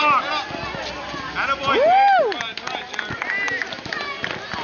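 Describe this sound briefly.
Players and onlookers shouting and calling out during a youth basketball game, with running footsteps on the court.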